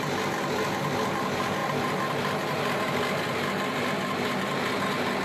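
Pillow-snack cutting machine and conveyor line running: a loud, steady mechanical din with a constant hum.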